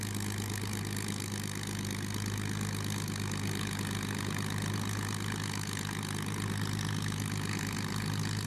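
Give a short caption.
de Havilland DH-98 Mosquito's Merlin V12 engines idling on the ground, a low, even drone that holds steady throughout.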